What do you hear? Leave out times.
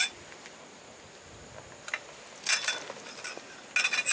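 Metal tent poles clinking and knocking together as they are pulled out and folded while a tent is taken down.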